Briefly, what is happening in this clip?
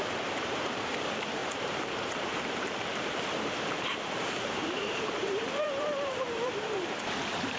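Shallow stream running over rocks: a steady rush of water.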